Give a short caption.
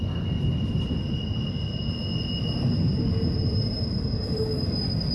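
Intermodal freight train cars rolling past with a steady low rumble. Thin high-pitched wheel squeals ride on top.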